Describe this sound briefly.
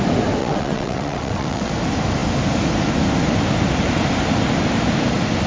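Ocean surf breaking on a sandy beach: a steady rushing wash of waves, with wind buffeting the microphone as a low rumble.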